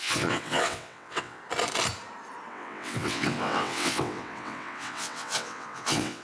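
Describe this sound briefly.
Cardboard shipping box being handled and turned over.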